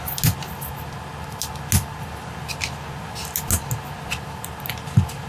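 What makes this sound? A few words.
plastic bricks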